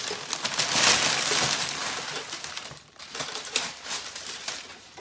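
Wrapping paper crinkling and rustling as gifts are unwrapped, loudest between a half and one and a half seconds in, then thinning to scattered crackles.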